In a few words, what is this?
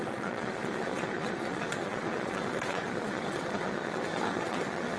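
tractor engine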